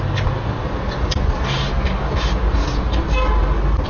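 Close-miked eating sounds: chewing braised pork belly and rice, with scattered wet mouth clicks and a heavy low rumble. A brief steady tone sounds a little over three seconds in.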